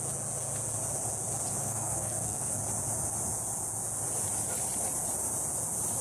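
Insects buzzing in a steady high drone that carries on without a break, over a soft outdoor background.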